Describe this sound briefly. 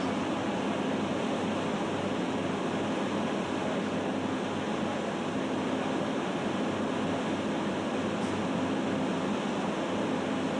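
NJ Transit commuter train of Comet coaches rolling slowly past and braking to a stop, its wheels clacking over the rail joints.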